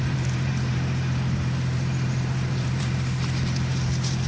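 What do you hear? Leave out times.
Goat kids' small hooves stepping and scrabbling on bare dirt and dry grass as faint scattered clicks and rustles, over a steady low hum.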